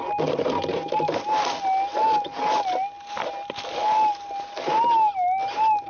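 Metal detector's steady threshold hum, its pitch wobbling up and down a few times as the coil passes over a target, over the scraping and knocking of digging in gravelly ground.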